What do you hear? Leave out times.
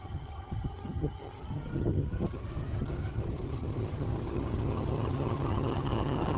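TCDD 56548 steam locomotive standing in steam.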